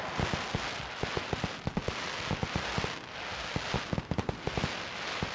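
Fireworks going off: a rapid, irregular string of sharp pops and bangs over a steady rushing haze, thinning briefly about two and a half seconds in.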